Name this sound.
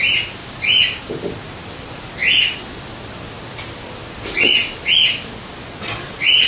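cockatiel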